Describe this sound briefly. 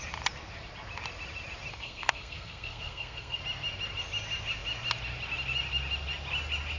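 A bird call.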